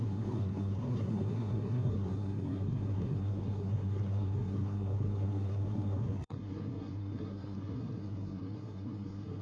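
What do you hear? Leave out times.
Cabin noise of a turboprop airliner in flight, a steady engine and propeller drone with a deep hum.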